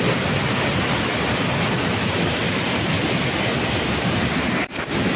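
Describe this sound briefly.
Waterfall rushing, a loud steady wash of noise.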